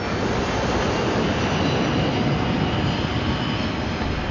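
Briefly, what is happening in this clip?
Jet aircraft engine roar.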